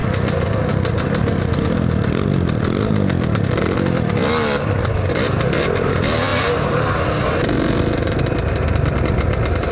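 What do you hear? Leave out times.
Pit bike's single-cylinder engine running under way, its pitch rising and falling as the throttle is worked over a bumpy dirt track.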